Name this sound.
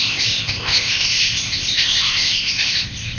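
chirping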